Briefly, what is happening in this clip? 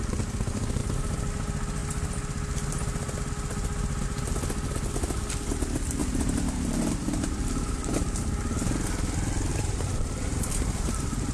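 Trials motorcycle engine running at low speed, its note rising and falling with short bursts of throttle as the bike is picked over rocks.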